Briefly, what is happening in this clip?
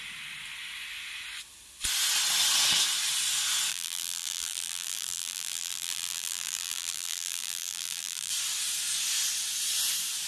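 CNC plasma cutting torch cutting metal plate.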